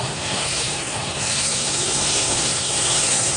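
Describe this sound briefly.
Gravity-feed paint spray gun spraying a retouch coat on a car panel: a steady hiss of compressed air and atomised paint, with a steady low hum beneath it.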